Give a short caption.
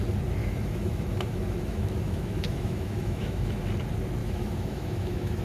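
Onion-tomato masala frying in coconut oil in a pan, a steady sizzle with a few sharp pops as pieces of raw crab go into the hot masala.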